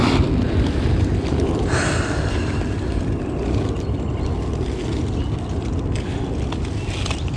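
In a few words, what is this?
footsteps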